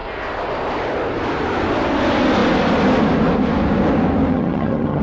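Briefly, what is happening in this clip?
Loud, steady rushing roar of a 2008 Suzuki Swift LXi at speed, heard from inside the cabin: wind and road noise over the engine.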